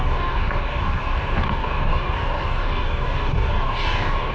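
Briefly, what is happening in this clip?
Motorcycle riding along a road.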